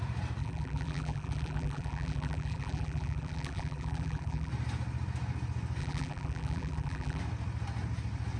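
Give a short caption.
Tractor engine running steadily as it pulls a working New Holland small square baler, with the engine's low, even drone the loudest sound.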